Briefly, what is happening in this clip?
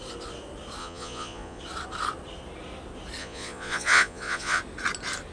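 Hands rubbing and swishing in a clay pot of water, with splashes and drips, in several separate bouts.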